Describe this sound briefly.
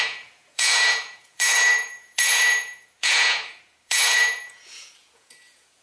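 Hand hammer striking a flatter held on hot mild steel on the anvil, each blow ringing.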